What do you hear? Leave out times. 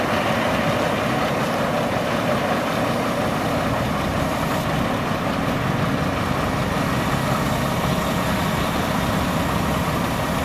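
Diesel engine of a 2002 Mack RD688S roll-off truck running steadily while its tarp arm is worked.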